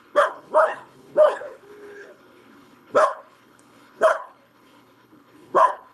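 A dog barking sharply six times: three quick barks close together, then three more spaced a second or so apart. It is barking at another dog on a screen.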